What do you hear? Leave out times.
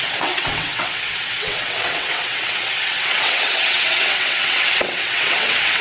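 Vegetables sizzling in a hot frying pan.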